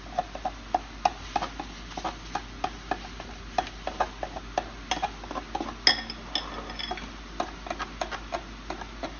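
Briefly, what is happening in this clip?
A utensil clicking and scraping against a glass mixing bowl as mashed banana is stirred into flour batter.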